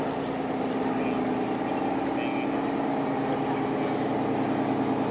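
Small fishing boat's engine idling, a loud steady drone.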